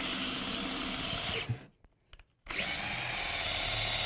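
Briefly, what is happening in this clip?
Cordless drill spinning a Bosch Daredevil 3/4-inch spade bit through a pressure-treated 6x6, the motor whining steadily under load as the bit cuts quickly through the wood.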